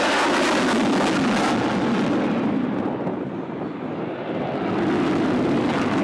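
F-16 fighter jet's single turbofan engine roaring loudly as it flies past. The roar eases slightly about three seconds in, then swells again.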